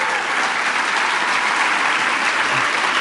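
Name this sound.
audience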